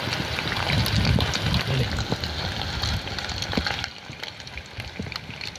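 Masala-coated fish pieces sizzling and crackling in hot oil in a small pan, with a steady hiss and many sharp little pops. The fish is fully fried and being lifted out. The sizzle drops suddenly and stays quieter from about two-thirds of the way through.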